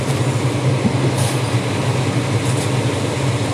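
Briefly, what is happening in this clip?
A steady low mechanical hum.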